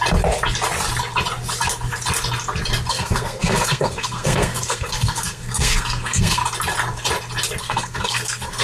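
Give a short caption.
Crumbled tofu sizzling steadily in oil in a covered skillet, with scattered clicks and crinkles of plastic packaging being handled and several sharper knocks.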